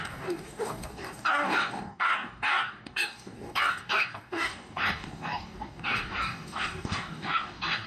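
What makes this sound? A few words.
dog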